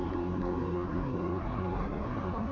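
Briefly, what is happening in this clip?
Motorcycle engine running under load while riding, its pitch climbing slowly and steadily as the bike gains speed, with a low wind and road rumble under it.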